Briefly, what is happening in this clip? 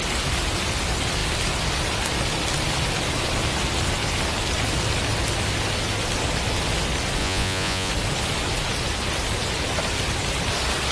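Steady rain falling: an even, dense hiss of drops, unchanging throughout.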